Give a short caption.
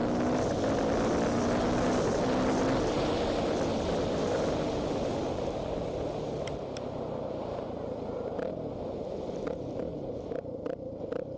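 Motorcycle engine running while riding along a road.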